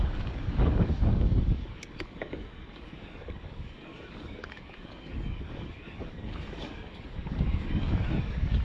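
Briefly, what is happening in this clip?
Wind buffeting a mountain bike's handlebar camera microphone over the rumble and rattle of the tyres on a rough track.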